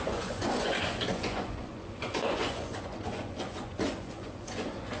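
Small cardboard boxes and drone parts being handled and packed away: scattered taps, knocks and rustles, with sharper knocks about a second in, midway, and about four seconds in.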